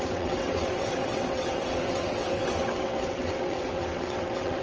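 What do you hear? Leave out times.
Drum coffee roaster running mid-roast, before first crack: a steady motor and fan hum under the even hiss and rustle of peaberry coffee beans tumbling in the rotating drum.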